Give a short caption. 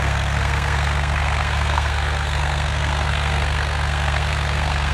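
High-wing single-engine propeller plane running on the ground, a steady engine drone whose pitch shifts several times as the engine speed changes, with a loud rushing propeller noise over it.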